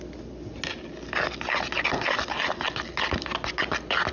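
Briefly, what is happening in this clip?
Plastic spoon stirring a thick shampoo-and-salt slime mixture in a plastic bowl, scraping and clicking against the bowl in quick, irregular strokes.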